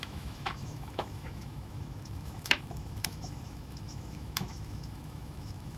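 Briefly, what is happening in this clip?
Hands working a hoodie's stitching with a needle: fabric rustling and scattered small clicks and picks.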